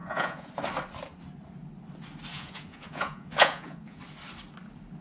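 Hard plastic clicks and scrapes of an EGO battery pack being handled and slid onto a 12V converter adapter: a string of short knocks, the loudest a little over halfway through.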